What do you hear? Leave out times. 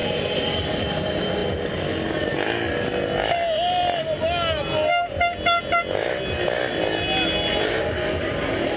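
Street parade traffic of cars and motorcycles: engines running.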